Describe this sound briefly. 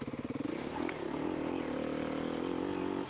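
Dirt bike engine running with a fast, even beat.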